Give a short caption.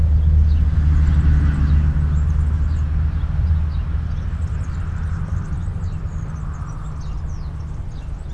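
Outdoor ambience.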